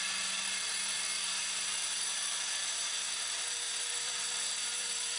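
An electric power tool running steadily and loudly at full speed: an even whine over a hiss.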